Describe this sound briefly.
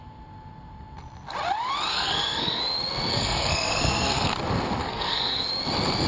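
Brushless motor of an Axial Exo RC buggy (4600 kV four-pole motor on a Tekin RX8 controller, 3S battery) whining as the car drives, its pitch rising and falling with the throttle, over rough tyre and road noise on asphalt.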